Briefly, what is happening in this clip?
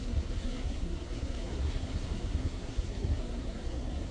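Steady road and engine rumble inside a car's cabin at motorway speed, with an even hiss from wet tyres and rain over it.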